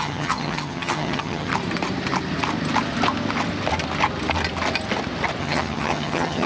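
Horse's hooves clip-clopping at a trot as it pulls a carriage, a quick even beat of about three to four strikes a second.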